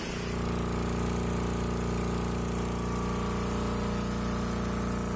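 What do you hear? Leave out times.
Hatlapa W 220 reciprocating air compressor, driven by an electric motor, running on test.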